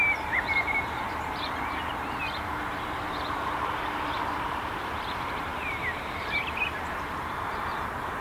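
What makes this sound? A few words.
bird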